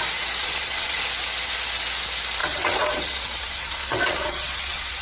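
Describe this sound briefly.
Ground-beef sloppy joe mixture sizzling steadily on a hot flat-top griddle, while metal spatulas scrape and clink sharply against the griddle plate several times as the meat is turned and gathered.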